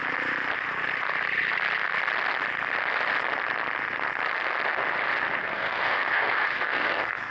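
Motorcycle riding on a dirt and gravel road: a dense crackling hiss of the tyres over loose surface mixed with wind noise on the camera microphone, and the engine faint underneath. It gets quieter near the end.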